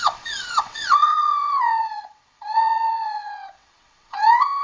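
Puppy howling: three quick yelps falling in pitch, then three drawn-out howls, each sliding downward. The last howl begins about four seconds in.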